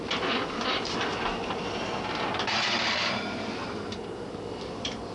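Metal muffin pan being slid onto an oven's wire rack. Light clicks and clatter of metal on metal, with a loud scrape of the pan across the rack about two and a half seconds in.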